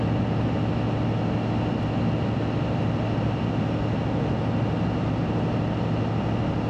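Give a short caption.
Steady, unchanging drone of a running engine or machine, with a constant low hum.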